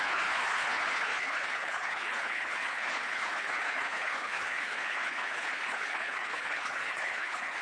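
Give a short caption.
A large audience applauding.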